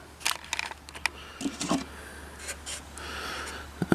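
Handling noise from a camera being moved on a stick: scattered light clicks, knocks and rubbing. It ends with a short, louder sound falling in pitch.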